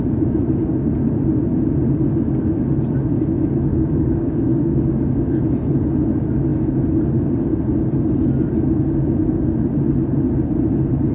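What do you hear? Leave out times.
Steady low rumble of jet engines and airflow inside a jet airliner's cabin in flight, heard from a window seat over the wing.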